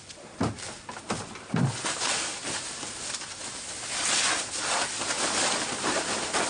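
Two thumps as the subwoofer cabinet is rolled over on the wooden table, the second the louder. Then the plastic protective bag rustles steadily as it is pulled off the cabinet.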